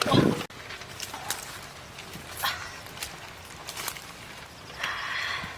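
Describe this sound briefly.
Water sloshing and splashing in irregular bursts at the river's edge.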